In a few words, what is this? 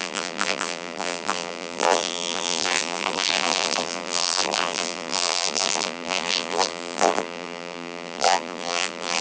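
knife sharpening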